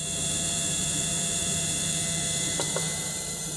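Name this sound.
ultrasonic cleaner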